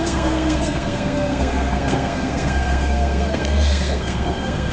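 MTR K-Train electric multiple unit heard from inside the car as it slows into a station. A motor whine falls slowly in pitch over a steady low rumble, with occasional clicks from the wheels on the track.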